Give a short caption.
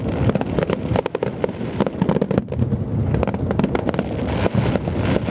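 Fireworks display: a dense, unbroken run of bangs and crackles, one burst after another.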